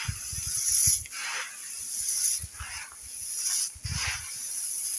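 Dry shelled maize kernels rustling in a woven basket as hands stir and pick through them, in about four swells of hissing rustle roughly a second apart, with soft low thumps underneath.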